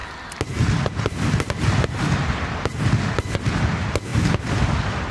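Aerial firework shells bursting in quick succession: sharp bangs begin about half a second in, over a rolling low rumble of booms, and thin out near the end.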